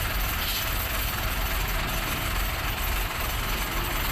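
Heavy cargo truck's diesel engine running steadily at low revs, a constant low rumble under an even hiss of background noise.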